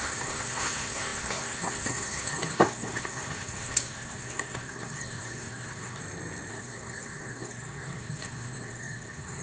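Chicken braising liquid simmering in a stainless steel pot, a steady soft bubbling hiss that slowly fades. Two sharp clicks come about three and four seconds in.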